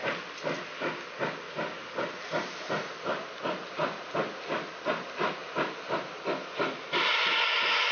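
Steam locomotive working hard under load, its exhaust chuffing in an even rhythm of nearly three beats a second. About seven seconds in, a much louder, steady blast of steam starts suddenly and drowns the beats.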